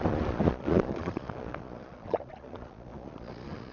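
Rustling and a few short knocks as gear is handled in a kayak, over a steady hiss. The handling is louder in the first second.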